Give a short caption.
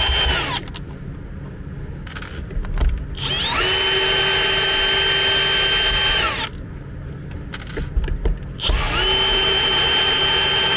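Cordless drill-driver backing out the screws of a compressor's plastic housing.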